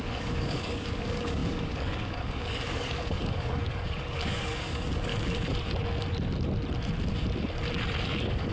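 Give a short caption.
Wind buffeting the microphone on a moving bicycle, with the hiss of tyres on a rain-wet road that swells a few times.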